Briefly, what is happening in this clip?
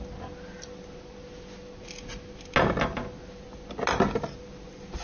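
Glass storage jars being set down on and moved along a cabinet shelf.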